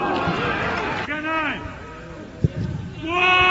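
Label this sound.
shouting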